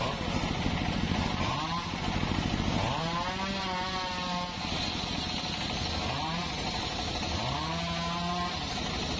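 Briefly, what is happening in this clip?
Homemade circular saw bench ripping a log of old mahogany lengthwise: the blade runs loud and continuous through the cut. Several times its pitch swoops down and back up as the blade takes and sheds load.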